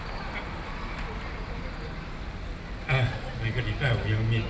Taipei - anti–nuclear power
anti–nuclear power, in front of the Plaza, Broadcast sound and traffic noise, Sony PCM D50 + Soundman OKM II